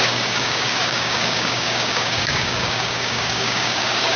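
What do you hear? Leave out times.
Steady rain falling, with a few scattered sharp ticks.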